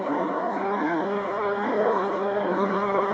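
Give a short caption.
Small helicopter flying low overhead.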